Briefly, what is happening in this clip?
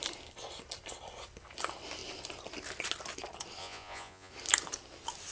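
Close-miked biting and chewing of a nori-wrapped sushi burrito: wet mouth sounds with scattered sharp clicks and crunches throughout.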